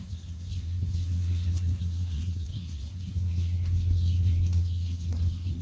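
Small birds chirping in quick short calls over a steady, loud low rumble that runs throughout.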